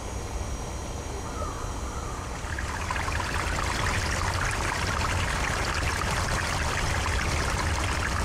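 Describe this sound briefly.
Small woodland stream splashing and trickling down a rocky ravine, a steady rush of running water.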